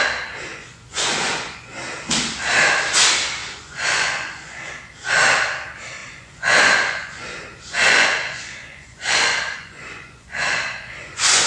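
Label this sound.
breathing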